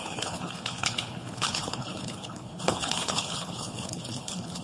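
Clear plastic bag crinkling as it is handled and opened, with irregular small crackles and one sharper click about three seconds in.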